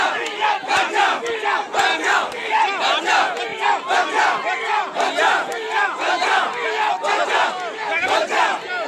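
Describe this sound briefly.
A large crowd of men shouting and yelling together at close range, loud and continuous, with frequent sharp knocks mixed in among the voices.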